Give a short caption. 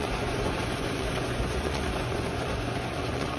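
Vegetables added by hand to a cast iron pan of sauce on the stove.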